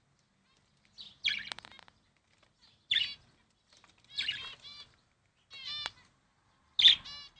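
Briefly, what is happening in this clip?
Small caged parrot chirping in short bursts of quick, repeated chirps with quiet gaps between them.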